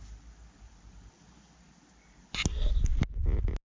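Handling noise: a faint low rumble, then a loud burst of bumps and knocks for about a second, cutting off suddenly near the end, as the camera is moved.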